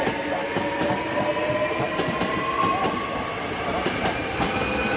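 Hankyu 7300-series electric commuter train running into a station and slowing. The wheels clatter over the rail joints, and a whine at several pitches at once slowly rises.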